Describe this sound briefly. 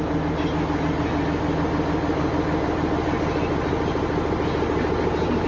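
Mack Super-Liner dump truck's Econodyne diesel engine idling steadily.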